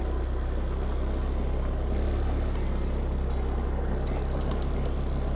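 Honda scooter ridden along a rough dirt track: a steady low engine and road rumble under a constant hiss of wind and road noise.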